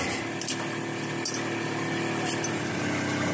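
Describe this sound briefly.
Greasy tapered roller bearing being washed by hand in a metal bowl of dirty oil: scattered clinks of the steel cage and rollers against the bowl.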